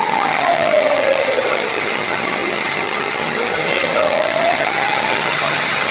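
A siren wailing slowly: a single tone falls over about three seconds and then climbs back up. Beneath it runs a steady hiss from the disinfectant spraying.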